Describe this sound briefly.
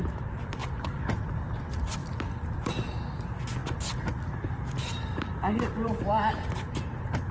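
Tennis balls struck with a racket.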